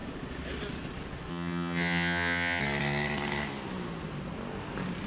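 Street traffic rumbling; about one and a half seconds in, a loud vehicle engine close by runs at a steady pitch for under two seconds, then drops in pitch as it passes.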